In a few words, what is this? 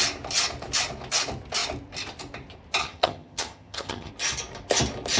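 ratchet wrench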